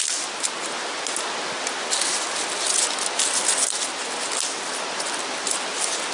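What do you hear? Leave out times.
Sticks burning in a small wood-gasifier camp stove, crackling with scattered sharp pops over a steady hiss.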